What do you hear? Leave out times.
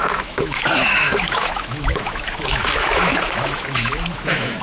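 Pool water splashing and sloshing as a person moves about in it playing with a basketball.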